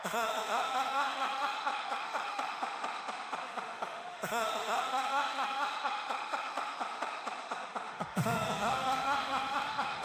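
A person's voice chuckling and laughing, in three stretches joined by abrupt cuts.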